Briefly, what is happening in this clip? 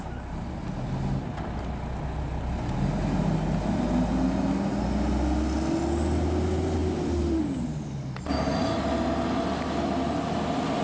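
Mack MR rear-load garbage truck's diesel engine revving up and falling back several times, as it does when driving the rear packer, with recyclables clattering and knocking into the hopper in between.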